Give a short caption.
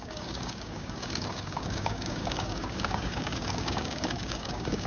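Horse's hooves clip-clopping on a sealed road as it pulls a buggy, with voices of people in the background.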